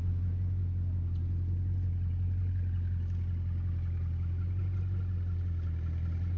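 Bugatti Chiron's quad-turbocharged 8.0-litre W16 engine running at low revs as the car rolls slowly away, a loud, steady, deep drone with no revving.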